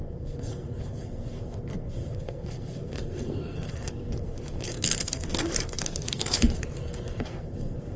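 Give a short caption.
Bowman baseball card packs being torn open.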